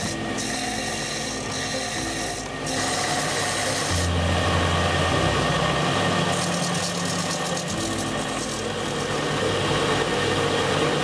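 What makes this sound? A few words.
belt sander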